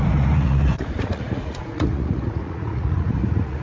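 A vehicle engine idling with a steady low hum that cuts off about a second in, followed by a quieter stretch of wind on the microphone with a few sharp clicks.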